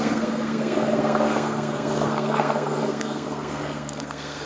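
A distant engine droning steadily, slowly fading.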